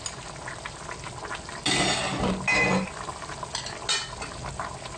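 Chicken in soy sauce simmering in a wok with a low bubbling hiss, as cheese tofu balls are dropped in with chopsticks. There is a louder scrape about two seconds in, a sharp ringing clink of utensil on wok or plate just under a second later, and another click about four seconds in.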